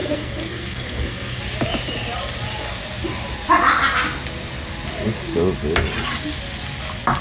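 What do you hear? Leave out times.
Diced green and red bell peppers and onion sizzling in oil in a nonstick frying pan while being stirred with a slotted spatula.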